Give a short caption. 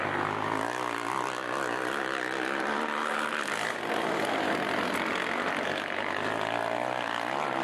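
Racing quad (ATV) engines revving on a motocross track, several overlapping and rising and falling in pitch as the riders throttle on and off over the jumps.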